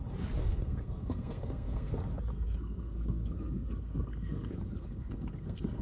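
Wood and charcoal fire burning in a clay stove under a cooking pot: a low steady rumble with a few scattered small crackles.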